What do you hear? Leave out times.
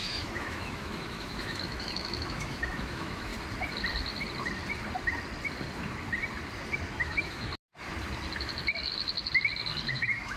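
Wild birds chirping in short repeated calls over a high, steady pulsing trill.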